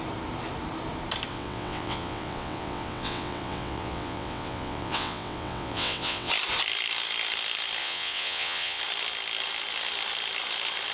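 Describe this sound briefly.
Steel tubing and clamps handled on a steel fixture welding table: scattered sharp clicks and metal clanks as parts are laid out and locking C-clamps are set.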